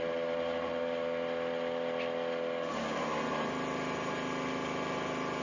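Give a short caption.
Small airbrush compressor running with a steady hum, with the hiss of air and paint spraying from the airbrush.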